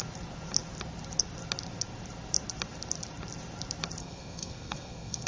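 Light, irregular clicks and ticks, a few a second, over a steady low hum.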